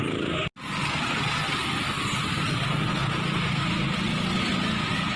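Street traffic: engines of passing cars, vans and motorcycles running in a steady din. The sound cuts out completely for a split second just under a second in.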